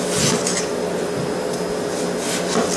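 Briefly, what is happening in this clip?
Chef's knife cutting through a cucumber and knocking on the cutting board.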